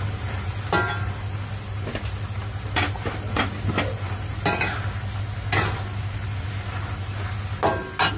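Metal spatula stirring cassava leaves through a wet curry base in an aluminium wok. It scrapes, with about nine sharp knocks against the pan, some ringing briefly, the loudest two near the end, over a low steady hum.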